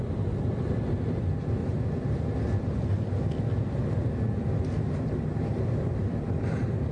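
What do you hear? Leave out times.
Shinkansen Nozomi bullet train running at speed, heard from inside the passenger cabin as a steady low rumble.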